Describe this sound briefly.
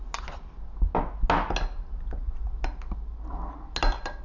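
Metal spoon clinking and scraping against a small ceramic bowl in irregular taps while stirring gochujang into soy sauce.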